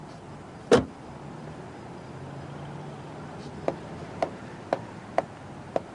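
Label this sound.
car door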